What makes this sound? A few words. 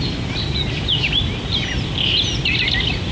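birds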